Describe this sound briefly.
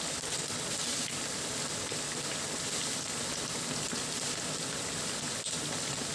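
Batter-coated onion rings frying gently in a pan on low heat: a steady soft sizzle with scattered pops and crackles.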